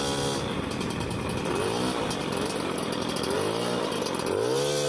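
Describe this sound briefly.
Small moped engine running under throttle while riding through dirt and mud.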